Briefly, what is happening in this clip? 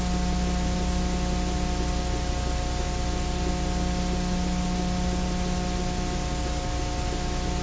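Steady electrical hum with an even background hiss, unchanging throughout, with no other sound.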